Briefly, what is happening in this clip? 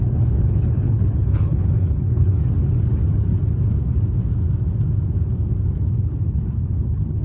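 Airbus A350-900 on its takeoff roll, heard from inside the cabin: the Rolls-Royce Trent XWB engines at takeoff thrust and the wheels on the runway make a loud, steady, deep rumble.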